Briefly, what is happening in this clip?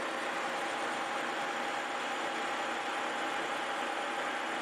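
Milling machine with an end mill cutting a 1-inch slot through a thick-walled rusty steel pipe: a steady, unbroken machining noise with a few steady tones in it.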